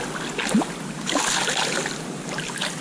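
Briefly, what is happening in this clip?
Hooked smallmouth bass splashing at the water's surface as it is reeled in and landed, a string of about a dozen sudden irregular splashes over a faint background of moving water.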